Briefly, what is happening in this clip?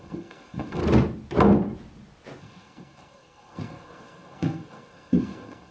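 Old plank door of a log building being unbolted and opened by hand.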